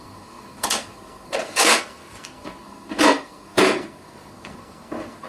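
A few sharp knocks or clatters, each brief. The loudest two come near the middle, and fainter ticks follow.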